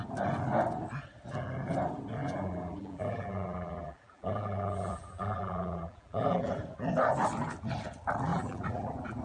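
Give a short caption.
Dogs growling steadily while pulling against each other in a tug-of-war over a rubber toy.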